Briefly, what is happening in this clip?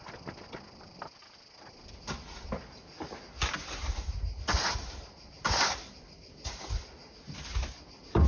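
Push-broom strokes swishing across a floor, with two sharp knocks.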